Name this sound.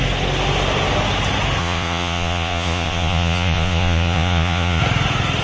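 engine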